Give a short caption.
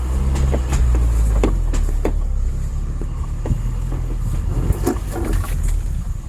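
Ford Bronco engine running at low revs in low-range crawl gear while descending a rocky trail, its pitch rising and falling a little. Scattered sharp clicks and knocks from rocks and gravel under the tyres.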